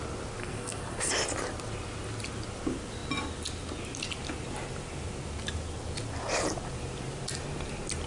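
Close-miked chewing of a mouthful of rice and pork, soft and wet, with a few sharp mouth clicks and smacks scattered through.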